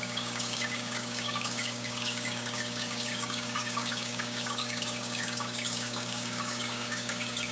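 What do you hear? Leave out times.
Air bubbles from an aquarium volcano ornament streaming and breaking at the water surface: a continuous patter of small pops and drips. A steady low hum runs underneath.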